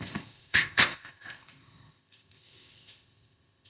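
Hands handling felt cut-outs and craft tools on a table: a short rustle, then two sharp clicks close together about a second in, followed by a few faint ticks.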